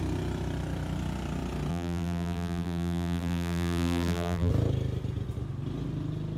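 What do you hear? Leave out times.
Motor scooter engines buzzing as the scooters ride down the alley toward the listener.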